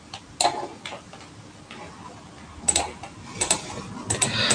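A few faint, sharp computer mouse clicks, scattered over near silence: one about half a second in, two more around three seconds, and a small cluster near the end.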